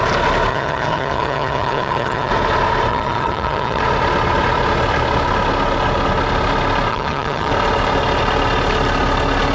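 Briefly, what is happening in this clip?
Scania truck's diesel engine running steadily at low revs as the rig moves off slowly, its level easing a little as it draws away.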